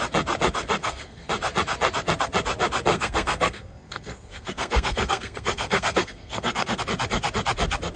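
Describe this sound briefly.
Short folding wood-saw blade of a Ratnik 6E6 multitool sawing back and forth through a stick about an inch and a quarter thick.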